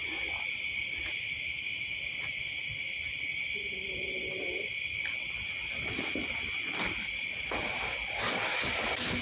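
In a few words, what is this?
kitten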